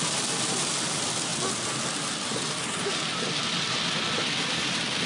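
Heavy rain pelting a car's roof and windshield, heard from inside the cabin as a steady hiss.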